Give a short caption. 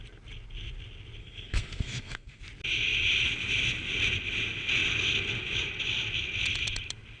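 Skis sliding and scraping over packed snow on a downhill run, a harsh hiss that swells in two long stretches, over a low wind rumble on the microphone.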